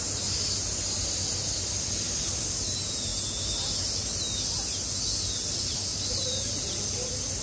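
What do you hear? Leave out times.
Outdoor ambience: a steady, high-pitched insect drone over a low rumble.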